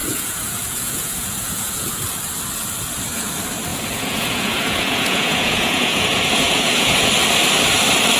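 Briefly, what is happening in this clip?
Weco 'Color Stars' cone fountain firework burning.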